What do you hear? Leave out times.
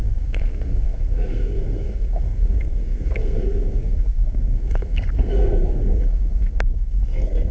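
Pilot whales calling: scattered clicks and faint short whistles over a steady low rumble of water and boat noise.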